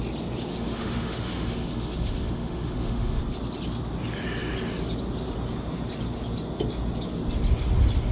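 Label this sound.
cat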